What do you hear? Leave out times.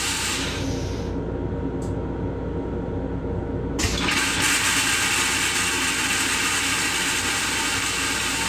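A single sharp clack as the toilet seat drops onto the bowl.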